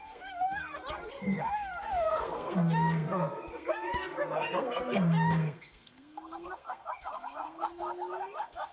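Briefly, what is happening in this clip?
Spotted hyenas calling: a squabbling tangle of yelps, rising whoops and low growls.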